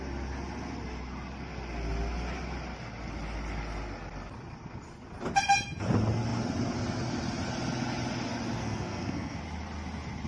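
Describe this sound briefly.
Diesel tipper truck engine running.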